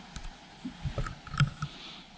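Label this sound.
camera button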